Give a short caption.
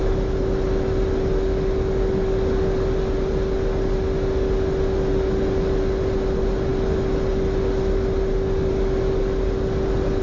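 Lamborghini Urus's twin-turbo V8 with a Novitec exhaust, pulling flat out in seventh gear at over 315 km/h, still gaining speed slowly near its top speed. Heard from inside the cabin as one steady engine tone over a dense, unchanging rush of noise.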